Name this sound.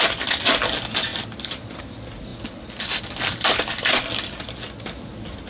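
foil wrapper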